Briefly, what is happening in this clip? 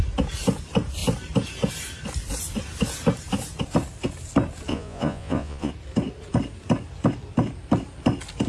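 Brass pestle pounding raw rice grains in a brass mortar.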